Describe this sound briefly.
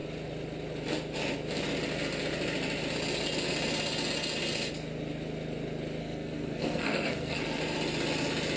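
Scattered knocks and thumps as a heavy dual truck wheel and tire is handled.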